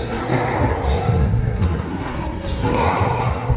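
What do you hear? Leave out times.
Squash rally: the rubber ball cracking off rackets and the court walls again and again, with players' footsteps thudding and shoes giving short squeaks on the wooden floor.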